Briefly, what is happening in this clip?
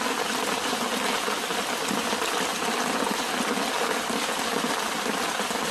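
Steady rain falling on the leaves and flower heads of a garden shrub: a dense, even patter of many small drops that does not let up.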